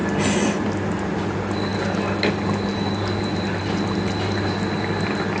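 Mustard-and-poppy-seed gravy with tangra fish simmering on low heat in a pan, a soft steady bubbling over a low steady hum.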